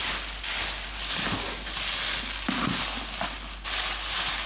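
Thin white plastic bag crinkling and rustling as a child's hands pull and twist at it to get a present out, with a few sharper crackles.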